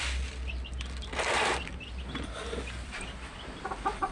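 Uncooked rice poured from a small steel measuring cup onto a bamboo winnowing tray: a sharp clatter at the start, then a brief rushing hiss of grains about one and a half seconds in. Small birds chirp throughout, and hens start clucking near the end.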